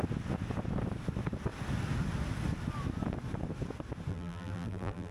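Wind buffeting the microphone of a camera riding along with a racing bicycle at speed: a steady, gusty low rumble.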